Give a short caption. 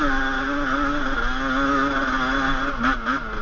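Yamaha Banshee 350 ATV's twin-cylinder two-stroke engine, heard on board while riding. Its pitch keeps rising and falling as the throttle is worked up a rocky dirt trail.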